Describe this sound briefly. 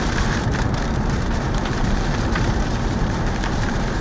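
Rain pelting a moving car, heard from inside the cabin: a steady rushing noise with many sharp taps of drops striking the windshield.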